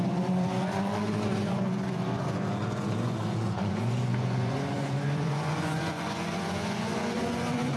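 Several stock car racing engines running hard together, their pitches rising and falling as the cars accelerate and lift through the turn.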